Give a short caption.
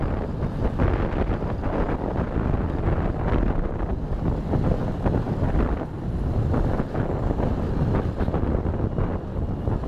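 Wind buffeting the microphone over a Bajaj Pulsar 220F's single-cylinder engine and tyres on a dirt road.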